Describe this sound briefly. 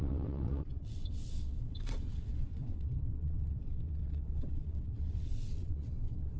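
Road noise heard inside a moving car's cabin: a steady low rumble of tyres and engine.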